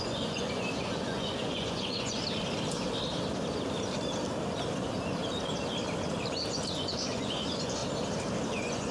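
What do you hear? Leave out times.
Small birds chirping and twittering again and again over a steady background hiss, with no single call standing out.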